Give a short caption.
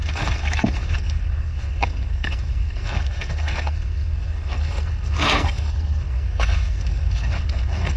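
Black plastic trash bag rustling and crinkling in short bouts while old roofing debris is picked up and dropped in.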